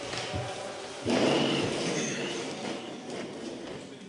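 People getting up from a press-conference table: chairs pushed back and scraping, with movement and rustling, loudest for about two seconds starting just after a second in.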